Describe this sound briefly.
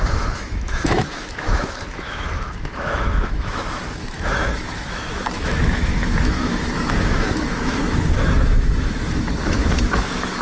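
Mountain bike being ridden along a dirt trail: a continuous rolling rumble of tyres and rattles from the bike over the bumps.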